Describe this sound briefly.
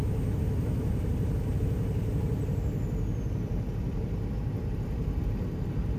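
Detroit Diesel Series 60 engine of a straight-piped Peterbilt 379 running steadily at highway cruise: an even, loud low rumble mixed with road noise, heard from inside the cab.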